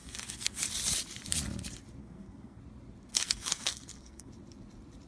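Rustling and crinkling of hands handling a stretchy fabric wrist wallet, with a small paper silica gel desiccant packet taken out of its pocket. The sound comes in two spells: about two seconds at the start, then a shorter one about three and a half seconds in.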